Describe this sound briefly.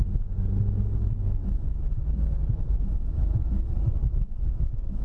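Car engine and tyre rumble heard inside the cabin while driving on a winding road: a steady low drone.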